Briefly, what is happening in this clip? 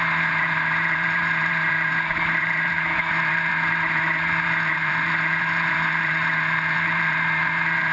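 Electric motor and pusher propeller of a Skywalker V3 foam FPV plane running steadily at a constant pitch in cruising flight, heard from the camera mounted on the airframe.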